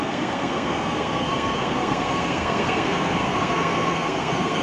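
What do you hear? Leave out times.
Titagarh-built Pune Metro train pulling into the station alongside the platform: a steady rush of wheels and running gear with a faint thin whine.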